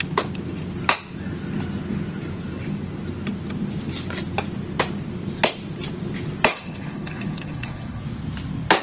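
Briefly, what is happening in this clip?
Heavy cleaver blows chopping through cow leg bone and meat on a round wooden chopping board.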